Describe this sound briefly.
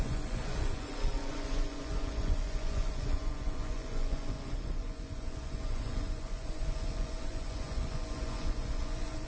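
Parrot AR.Drone 2.0 quadcopter's electric rotors whirring, several tones wavering in pitch as the motors change speed, over a heavy rumble of wind on the microphone.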